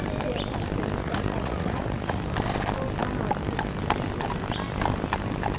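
Hooves of a carriage horse clopping on asphalt as it walks past pulling a carriage: irregular sharp clops over a steady low rumble.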